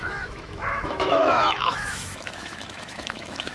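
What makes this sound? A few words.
fowl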